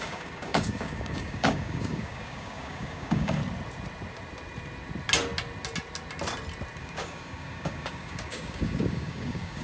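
Recyclables tipped by hand from curbside bins into a rear-loader garbage truck's hopper: several sharp clatters and rattles of bins and containers landing, over the truck's engine running at idle.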